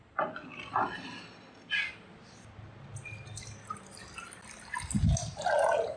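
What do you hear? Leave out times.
Water poured in a thin stream into a glass baking dish, splashing and trickling on the glass.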